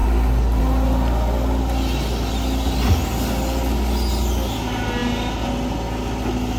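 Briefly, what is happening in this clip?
Sumitomo SH long-reach excavator's diesel engine running under load as the boom and bucket dig, with a steady low drone whose pitch shifts as the work changes.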